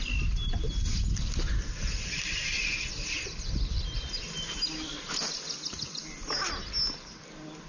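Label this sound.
wind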